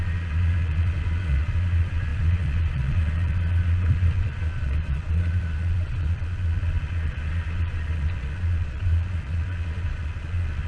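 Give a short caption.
Off-road Jeep driving on a trail: a steady low rumble of engine and driveline, with a faint whine that wavers up and down.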